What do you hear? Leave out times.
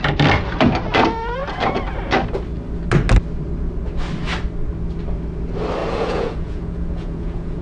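A door creaking open with a run of clicks.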